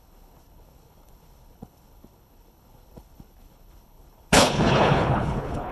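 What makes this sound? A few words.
rifle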